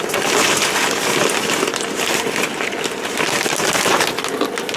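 A bag of small craft flowers crinkling and rustling as a hand rummages through it, a steady crackle of many small clicks.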